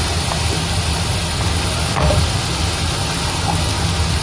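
Onions frying in oil in a pan, a steady sizzle, under the soft sound of a hand mixing chopped snake gourd and ground chana dal in a bowl. A single sharp click about two seconds in.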